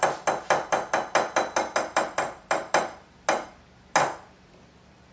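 Wire whisk clinking against a glass mixing bowl of cookie batter, quick regular strikes about four a second, then two louder single knocks as batter is cleared from the whisk.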